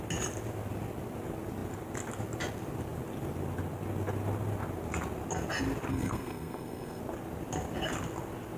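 A fork clicking and scraping against a dinner plate about ten times, scattered and irregular, with quiet chewing between.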